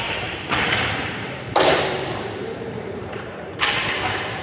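Sharp knocks of roller hockey play, puck and sticks striking the boards, echoing around a large arena: four hits, the loudest about one and a half seconds in, each dying away over about a second.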